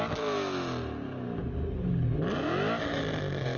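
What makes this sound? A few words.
car exhaust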